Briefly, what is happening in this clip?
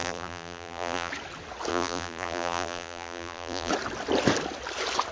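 River water splashing and rushing around a canoe with paddle strokes in the water, loud and busy for a little over half the time. After a sudden cut it goes much quieter.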